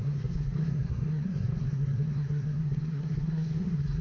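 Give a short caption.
Polaris RZR XP 1000 side-by-side's parallel-twin engine running at a steady, nearly constant pitch with only slight wavering.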